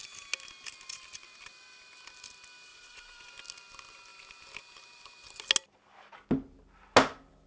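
Aluminium track saw guide rail sections being slid together on their connector bar: metal scraping with many small clicks and a faint ring. Near the end the rattling stops with a sharp click, followed by two knocks as the joint is pushed home.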